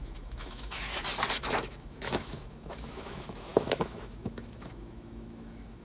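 Paper pages of a printed workbook rustling as a page is turned by hand and smoothed flat, with two sharp little clicks about three and a half seconds in.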